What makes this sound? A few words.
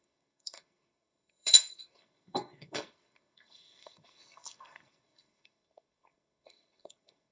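clicks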